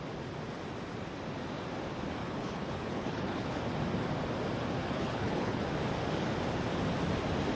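Steady wind noise with no distinct events, growing a little louder about two and a half seconds in.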